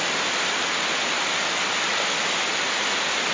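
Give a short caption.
Heavy sleet coming down, a steady even hiss of ice pellets falling.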